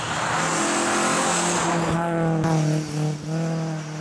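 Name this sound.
rally car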